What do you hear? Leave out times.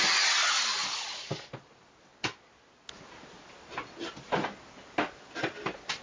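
Cordless drill with a twist bit boring through a steel strap hinge: a short burst.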